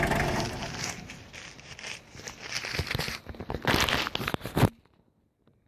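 Toyota 2L four-cylinder diesel idling, which the owner suspects has bad pistons and rings with heavy blowby; the engine sound fades out about half a second in. Then crackling and rubbing from the phone's microphone being handled, loudest near the end, before a sudden cut to silence.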